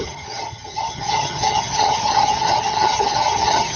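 Wet dual-grit sharpening puck rubbed in circular strokes along the bevel of a steel drawknife, with water as lubricant: a steady gritty scraping of stone on steel. A few light clicks come first, then the scraping settles in, steady, from about a second in.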